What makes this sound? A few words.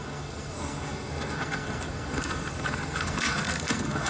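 sandpaper handling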